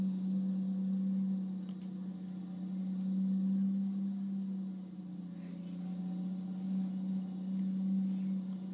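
Wheel loader with a front-mounted snowblower running steadily as it clears snow, a low drone that holds one pitch.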